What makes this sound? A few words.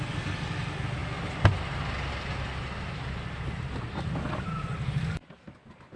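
screwdriver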